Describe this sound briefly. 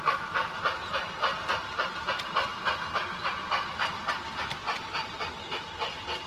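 A model diesel locomotive's sound unit gives a steady engine drone.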